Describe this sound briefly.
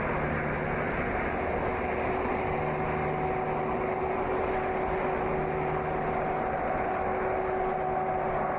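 Steady road and wind noise of a car at motorway speed.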